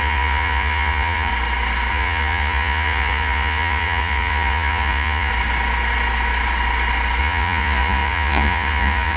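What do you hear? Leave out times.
Atlas Copco ROC D7 crawler drill rig's diesel engine running steadily at idle, with a steady high whine over a deep hum.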